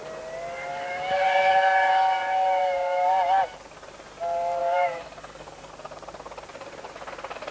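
Steam locomotive whistle on a 15-inch gauge miniature main-line engine. It gives one long blast of several tones, which slides up in pitch as it opens and wavers as it shuts off, then a short second blast. Faint rhythmic exhaust beats of the approaching engine follow near the end.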